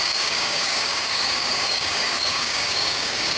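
Sawmill machinery running steadily: a continuous mechanical noise with a thin, steady high whine running through it.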